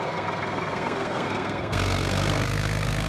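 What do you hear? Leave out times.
Tractor engine running steadily.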